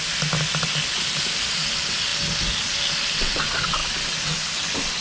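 Whole lobsters sizzling on a hot George Foreman electric grill plate: a steady frying hiss with a few faint crackles.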